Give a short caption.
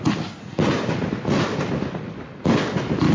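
A 16-shot, 30 mm consumer fireworks cake (battery) firing white strobe and pink star shots.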